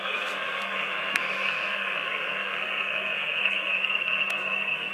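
Diesel engine sound of a QSI sound decoder in an HO-scale Proto 2000 Alco RS-27 model locomotive, played through the model's small speaker as it runs: a steady hissy engine noise with a low hum underneath.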